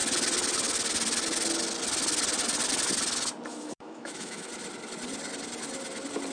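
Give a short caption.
Sandpaper rubbing over bare wood.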